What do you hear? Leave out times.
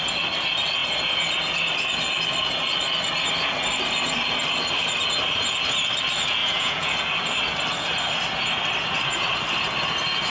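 HO-scale model passenger train, a Union Pacific Challenger 3985 pulling yellow cars, running along the layout track with a steady mechanical rattle of small metal wheels on rail.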